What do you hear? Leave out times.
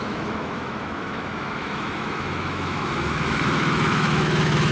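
Two-tone sirens of German fire brigade and THW emergency vehicles, each stepping back and forth between two pitches, with the engine and tyre noise of passing traffic.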